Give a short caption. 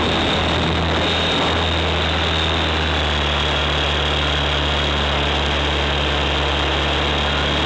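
WLtoys V912 electric RC helicopter's motor and rotor heard from on board, very loud and steady: a low rotor hum under a thin, high motor whine.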